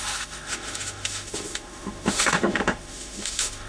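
Plastic recoil-starter pulley of a Patriot 5220 chainsaw being turned by hand in its housing to wind up the return spring: light rubbing and plastic clicks, with a cluster of sharper clicks about two and a half seconds in.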